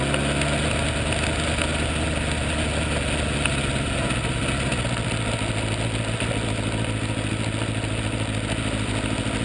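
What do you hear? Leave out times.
Motorcycle engine running at low speed, heard close from a camera mounted on the bike.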